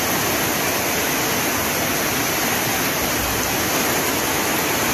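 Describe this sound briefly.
Heavy rain as a steady, even hiss with no separate drops standing out.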